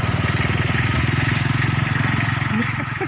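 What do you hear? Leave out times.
Outdoor roadside noise with a motor vehicle running and indistinct voices.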